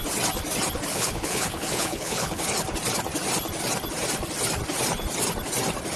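DEBAO 138S high-speed paper cup forming machine running steadily, its mechanism cycling in an even rhythm of about two to three strokes a second over a constant mechanical hum.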